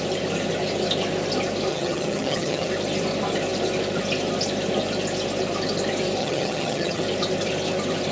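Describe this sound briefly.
Aquarium water trickling and dripping over a steady low hum: the tank's filtration running.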